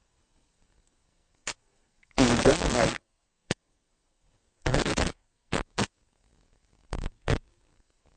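A voice speaks one short phrase, followed by a series of brief, sharp pops, several of them bunched in the second half.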